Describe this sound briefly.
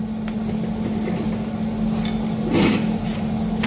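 Scattered metallic clinks and knocks from tools and sheet-metal parts being handled, about a dozen spread unevenly.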